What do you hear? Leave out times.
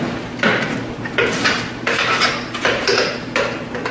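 Irregular knocks and clinks of a plastic blender jar and a drinking glass as a thick smoothie is poured out.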